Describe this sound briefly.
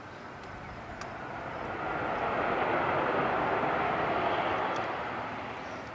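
Twin rear-mounted turbofans of an Embraer ERJ-145-family regional jet running on the landing rollout.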